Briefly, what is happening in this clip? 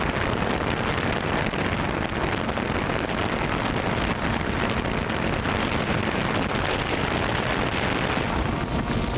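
Drone's motors and propellers running steadily, heard through the camera it carries, with wind rushing over the microphone.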